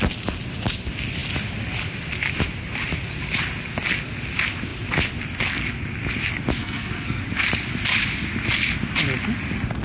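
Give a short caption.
Rain hissing and tapping on an open umbrella as it is carried along, with scattered sharp drips.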